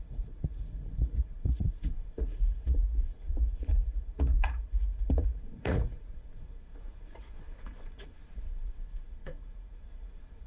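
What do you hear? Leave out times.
Sealed cardboard trading-card boxes being handled and set down on a table.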